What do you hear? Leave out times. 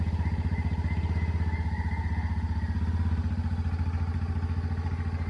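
A small engine running steadily at idle with a fast, even putter.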